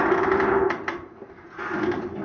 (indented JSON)
{
  "title": "Yves Brunaud, Toulouse, France - metalic vibration 04",
  "date": "2022-04-12 11:00:00",
  "description": "metal palisade moving by the action of the wind\nZOOM H4n",
  "latitude": "43.62",
  "longitude": "1.47",
  "altitude": "165",
  "timezone": "Europe/Paris"
}